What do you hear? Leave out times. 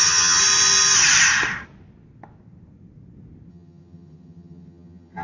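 OnagoFly quadcopter's four bare motors, with no propellers fitted, spinning up as they are armed from the transmitter.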